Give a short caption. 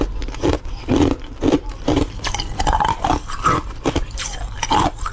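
Ice cubes being bitten and chewed close to the microphone.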